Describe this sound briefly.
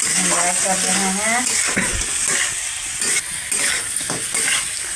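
Spiced chicken frying in oil in a metal kadai, with a steady sizzle. A ladle stirs it and clicks and scrapes against the pan at irregular moments.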